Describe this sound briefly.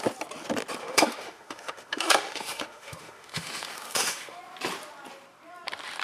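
Plastic shrink wrap crinkling and tearing as a sealed trading-card hobby box is unwrapped and opened, with irregular rustles and scrapes of the cardboard box and its foil-wrapped pack being handled.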